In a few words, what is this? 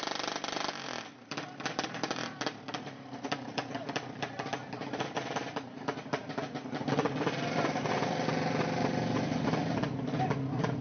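motorcycle engine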